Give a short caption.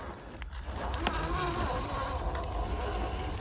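Radio-controlled scale crawler's small electric motor and gearbox whining as it crawls over logs. The pitch rises and falls with the throttle, with two short pauses.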